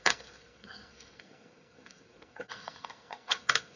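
Plastic case of a Fluke 12 multimeter being prised apart by hand: sharp clicks and snaps as the case halves come apart, one about a quarter second in and a cluster of several near the end.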